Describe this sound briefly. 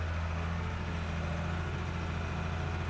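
Fendt Favorit 611 LSA tractor's six-cylinder diesel engine running steadily, a loud deep drone heard from inside the cab.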